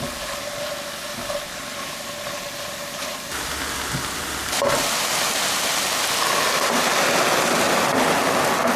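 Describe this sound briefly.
Chorizo, mushrooms and shallot sizzling in a stainless steel sauté pan as a silicone spatula stirs.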